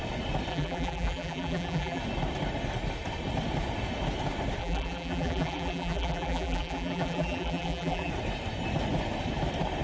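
Express passenger train running past close by: a steady rumble and clatter of coach wheels on the rails.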